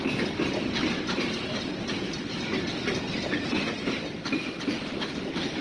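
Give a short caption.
Freight train of tank cars and covered hopper cars rolling past at a grade crossing, its wheels clicking over the rail joints in a steady, uneven clickety-clack over a continuous rolling rumble.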